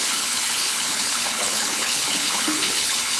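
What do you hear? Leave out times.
Water running steadily from a tap into a bathroom sink.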